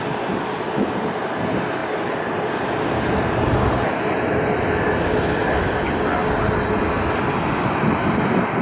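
Jet engines of a taxiing Airbus A340-600, its four Rolls-Royce Trent 500 engines at taxi power: a steady whine over a low rumble.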